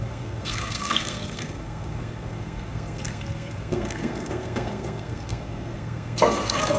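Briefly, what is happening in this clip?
Water poured from a glass jar into a glass bowl and tipped into an aluminium pressure cooker over soaked chickpeas, in three short splashing pours, the last the loudest.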